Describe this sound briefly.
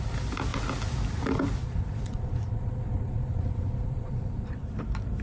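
A few short, sharp clicks and taps of small objects being handled.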